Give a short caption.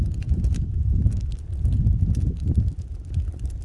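A campfire of dry brush and sticks burning with scattered crackles, under loud rumbling wind noise on the microphone that rises and falls in gusts.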